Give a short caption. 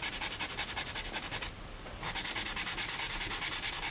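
Sandpaper on a hand sanding block rubbing over a small polystyrene model-kit part in quick back-and-forth strokes, cross sanding to flatten raised mold marks. The scraping stops briefly a few times.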